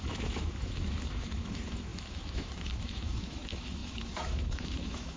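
Bicycle riding over a rough woodland trail: a steady low rumble of wind on the microphone with scattered clicks and crackles from the tyres over twigs and stones, and a few sharper knocks, fading slightly toward the end.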